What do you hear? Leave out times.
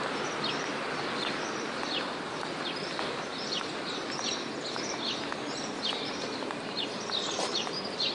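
Many birds chirping in the park trees: short, high calls that each drop in pitch, repeated over and over, over a steady hum of city background noise.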